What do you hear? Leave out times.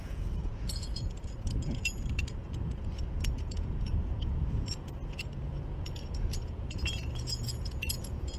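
Metal tow rigging clinking and jingling as it is handled.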